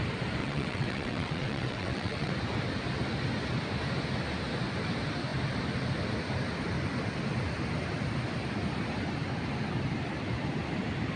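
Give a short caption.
Water pouring over a long concrete weir and churning in the river below it: a loud, steady rush of falling water that does not let up.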